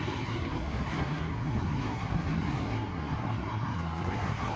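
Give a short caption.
Demolition derby cars' engines running and revving together as the cars push and ram each other, a steady loud mechanical din.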